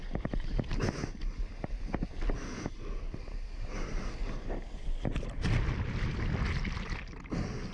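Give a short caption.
Seawater splashing, sloshing and rushing right at an action camera's microphone in the surf, with frequent short knocks and thuds from the water and board against the camera.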